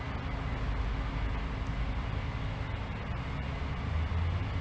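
Case IH rotary combines running across a soybean field, a steady low engine drone with a constant hum that swells a little about four seconds in.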